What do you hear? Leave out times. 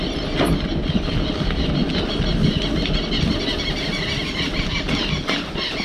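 Mountain bike riding over a rough, wet dirt road: irregular rattling knocks and wind on the microphone.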